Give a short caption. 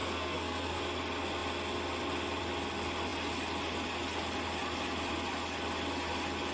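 Steady, unchanging drone of a working machine's engine, with a few faint steady hums over it and no distinct impacts or grinding bursts.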